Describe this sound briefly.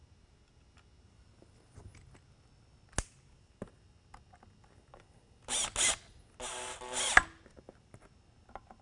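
Cordless drill-driver screwing the spotlight's lighthead housing back together.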